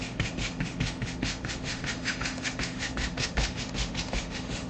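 A paintbrush scrubbing acrylic paint across a canvas in quick, regular back-and-forth strokes, several a second, blending the paint out with an almost dry brush.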